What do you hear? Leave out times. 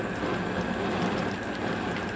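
Butter melting and starting to sizzle in a metal pot over a gas burner: a steady hiss.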